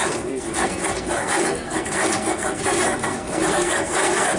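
Balsa wood model tower rattling and creaking on a shake table under the strongest of three test earthquake motions, in rasping pulses about three a second.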